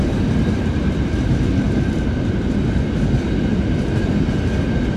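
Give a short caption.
Wagons of a long mixed freight train rolling past at steady speed, the wheels rumbling over the rails without a break, with a thin steady whine above the rumble.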